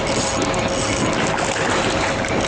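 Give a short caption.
Spinning reel being cranked to bring in a hooked trout: a steady mechanical whir with a faint constant whine, over irregular crackling hiss.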